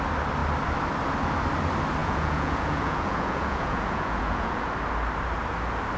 berlin, bundesplatz: park - the city, the country & me: small park
small park on a traffic island
the city, the country & me: april 10, 2013
Deutschland, European Union